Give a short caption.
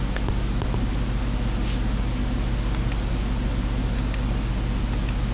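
Computer mouse clicks and scroll-wheel ticks, a handful of scattered sharp clicks, some in quick pairs, over a steady low hum.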